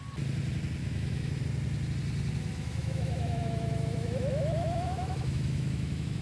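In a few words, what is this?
motor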